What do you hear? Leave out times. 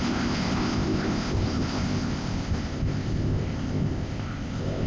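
Wind buffeting the microphone over the steady wash of waves in the inlet.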